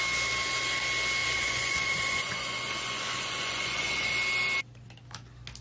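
Handheld electric air blower spinning up with a rising whine, then running with a steady high whine and rushing air, cutting off suddenly about five seconds in. A few light clicks of parts being handled follow.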